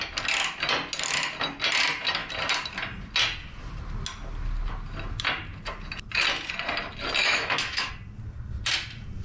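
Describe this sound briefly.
Ratchet spanner clicking in quick runs as nuts are undone on the steel rear-suspension spring bracket of a 7¼-inch gauge locomotive chassis, mixed with clinks of steel parts being handled.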